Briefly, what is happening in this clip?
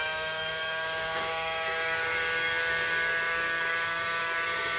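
Hot air rework gun running.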